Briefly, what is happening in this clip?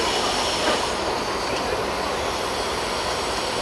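Steady mechanical noise of heavy machinery running, an even rumble and hiss with no distinct strokes or changes.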